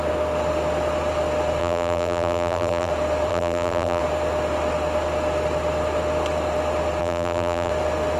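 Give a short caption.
Steady in-cabin drive noise of a 1985 Hobby 600 motorhome on a Fiat Ducato base cruising at about 70 km/h: engine drone and road rumble, with a thin steady tone running through it.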